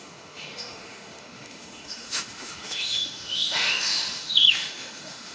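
Birds chirping: a few short, high chirps and one longer call in the second half, over faint outdoor background noise.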